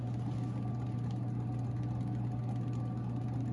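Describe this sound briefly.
Large floor-standing commercial planetary mixer running steadily, mixing batter in its stainless-steel bowl. Its motor and gearbox give a constant low hum with a faint steady whine above it.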